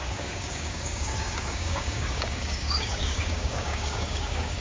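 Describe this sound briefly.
Outdoor ambience: a steady low rumble, with a few faint high chirps and scattered small clicks.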